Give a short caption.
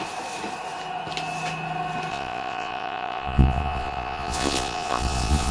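Steady hum of bees from a hive in the shed wall.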